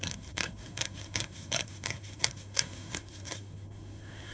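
Fingertips rubbing and scraping over a freshly milled metal surface among swarf chips: a run of short, scratchy strokes, about three or four a second, over a steady low hum.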